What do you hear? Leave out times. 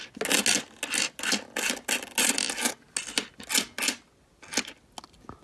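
Canadian nickels clicking and clinking against one another and the tabletop as a freshly unrolled stack is slid apart and spread out by hand: many quick, irregular metallic clicks.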